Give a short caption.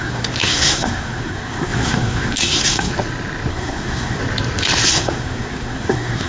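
Pages of a glossy paper booklet being turned one after another.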